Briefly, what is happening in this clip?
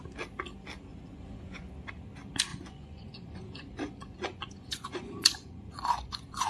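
Close-up chewing of cooked green beans and rice: irregular soft crunches and wet mouth clicks.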